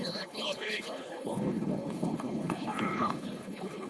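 Voices on a soccer field: high-pitched shouts and calls, the first in the opening second and another about three seconds in, over a steady background murmur of talk.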